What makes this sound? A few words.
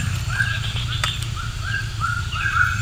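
animal call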